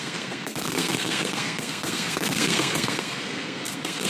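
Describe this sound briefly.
Fireworks finale: mortar-fired aerial shells bursting in rapid volleys of overlapping bangs and crackle.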